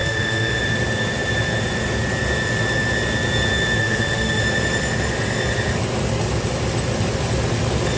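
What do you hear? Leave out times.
A shoe-finishing machine running while a leather boot's sole edge is sanded.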